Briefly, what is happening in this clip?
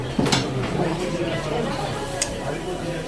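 Indistinct chatter of voices in a busy restaurant.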